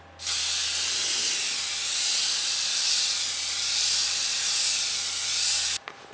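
Handheld jar sprayer spraying lacquer sanding sealer: a steady hiss that starts about half a second in and swells gently, over a low hum.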